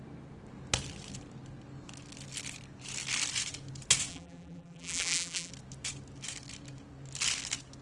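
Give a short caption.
Crinkling and crunching as hands squeeze and knead a ball of mashed chocolate, caramel, nuts and biscuit pieces, crumbs breaking and the sheet under it crackling.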